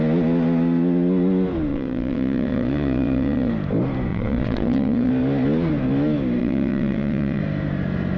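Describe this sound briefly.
Dirt bike engine under way, heard close up from on board, its pitch rising as the throttle is opened and dropping back as it shifts or eases off, over and over.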